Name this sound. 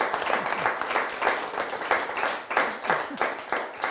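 applause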